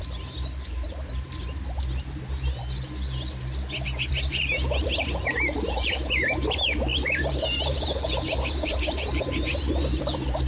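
A chorus of animal calls, frog-like croaking pulses mixed with quick chirping calls that glide up and down, over a steady low hum. The calls grow much busier about four seconds in.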